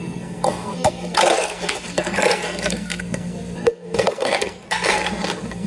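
A plastic dome lid pressed onto a cup, then ice cubes clattering and knocking in clear plastic cups as they are handled, in a string of irregular clicks over a steady low hum.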